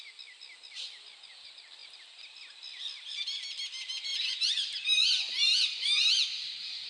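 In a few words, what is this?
birds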